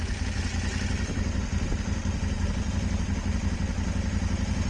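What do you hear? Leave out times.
Off-road motorcycle engine idling steadily while the bike stands still.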